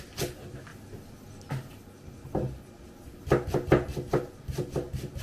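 Kitchen knife cutting a Japanese long green onion (negi) on a plastic cutting board: a few separate knife taps, then from about three and a half seconds a quick run of taps, around five a second.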